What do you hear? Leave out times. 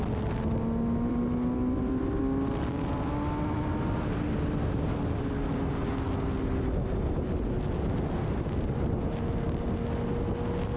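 Kawasaki ZX-10R's inline-four engine pulling at road speed.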